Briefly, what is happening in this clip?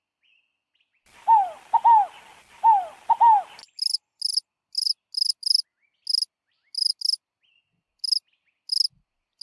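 A zebra dove cooing in paired falling notes, in two runs with a short pause between.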